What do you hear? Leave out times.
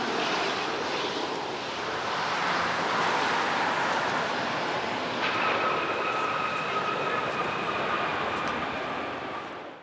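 Twin rear-mounted jet engines of a Gulfstream business jet on final approach, touchdown and landing roll: a steady rush of jet noise with a high whine.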